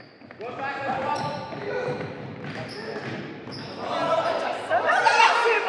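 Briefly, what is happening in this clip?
Futsal ball being kicked and bouncing on a wooden sports-hall floor, with players calling out to each other, all echoing in a large hall.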